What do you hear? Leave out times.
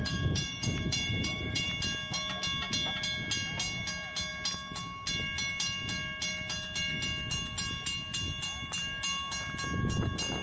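Railroad grade-crossing warning bell ringing with rapid, even strikes that hold a steady ringing tone, with the gates down.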